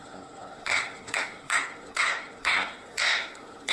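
A series of seven sharp percussive hits, like claps or knocks, at uneven intervals about half a second apart, each with a short ringing tail.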